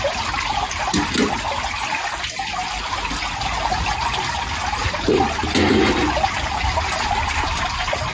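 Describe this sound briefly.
A steady hiss with scattered sharp metal clinks and knocks as a skimming ladle works dross off a crucible of molten aluminium.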